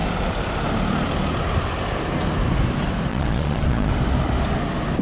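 Street traffic: a steady rumble of passing road vehicles, with one brief short sound about four and a half seconds in.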